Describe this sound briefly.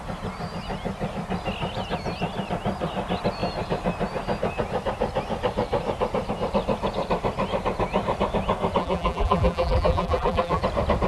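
Steam locomotive approaching under power, its exhaust beats in a fast, even rhythm that grows steadily louder. Birds sing over it.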